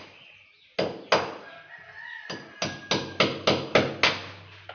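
Hand hammer striking hard at the concrete floor in about a dozen sharp blows: single strikes at first, then a quick run of about four a second in the second half. A rooster crows in the background about two seconds in.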